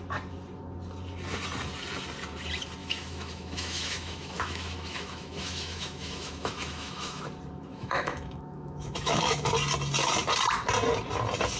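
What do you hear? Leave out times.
Kitchen utensils scraping and clattering against a stainless steel mixing bowl.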